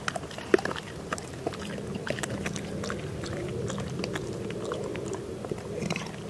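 Yellow Labrador retriever chewing a treat: a run of small, irregular crunching clicks.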